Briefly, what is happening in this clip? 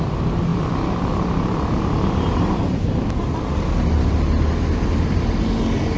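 Steady low rumble of road traffic from a busy city street, with no clear single event standing out.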